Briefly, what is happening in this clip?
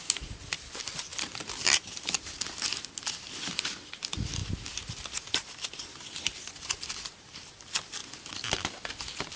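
Palm leaf strips rustling and crinkling as they are folded and pulled through a woven palm pineapple by hand, in faint, irregular crackles and scrapes.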